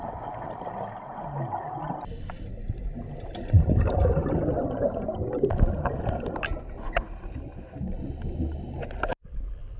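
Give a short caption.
Heard underwater: scuba divers' exhaled bubbles gurgling and rushing upward, with scattered clicks and knocks, the sound changing abruptly a couple of times.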